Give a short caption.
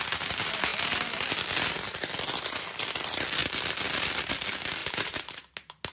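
Firework fountain spraying sparks.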